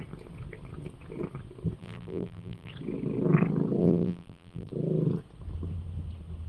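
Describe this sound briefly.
A cat eating dry kibble from a bowl.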